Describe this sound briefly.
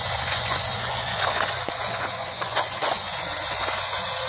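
Bandai tin toy Chevrolet police car's clockwork-style gear mechanism running steadily, a continuous whirring, ratcheting clatter as the toy moves along concrete.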